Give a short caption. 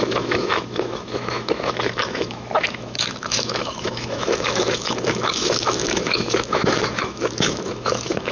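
Close-miked eating: a person chewing and crunching a mouthful of fried rice with fish balls and crisp fried sides.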